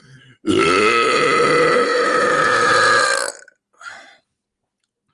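A man's single long, loud belch, forced out on purpose as loud as he can, lasting about three seconds and starting about half a second in.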